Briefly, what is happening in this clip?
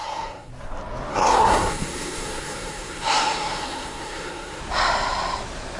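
A rower's heavy breathing during slow strokes on an indoor rowing machine.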